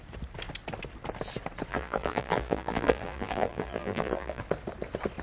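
Hoofbeats of two horses cantering on a gravel track, a quick uneven patter that grows louder as they pass close by, loudest in the middle, then eases off as they move away.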